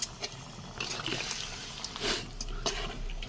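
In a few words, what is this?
spatula stirring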